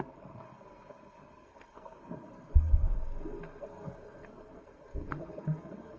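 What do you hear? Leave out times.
Muffled underwater ambience heard through a GoPro's waterproof housing: a steady watery hiss and gurgle with scattered small clicks.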